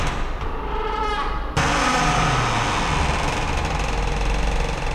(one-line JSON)
{"title": "Krügerstraße, Mannheim, Deutschland - Favourite door A 2", "date": "2021-07-30 14:10:00", "description": "Same door as A1 but recorded with a Sound Devices 702 field recorder and a modified Crown - SASS setup incorporating two Sennheiser mkh 20 microphones.", "latitude": "49.45", "longitude": "8.52", "altitude": "94", "timezone": "Europe/Berlin"}